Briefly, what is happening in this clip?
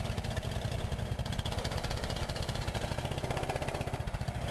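Rental go-kart engine running under the driver, heard from the seat.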